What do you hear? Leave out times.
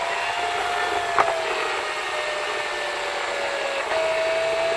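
Steady high whine inside a moving car, its pitch drifting slightly up and down.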